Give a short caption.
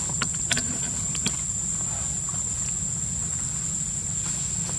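A steady high insect drone, like cicadas or crickets, runs through.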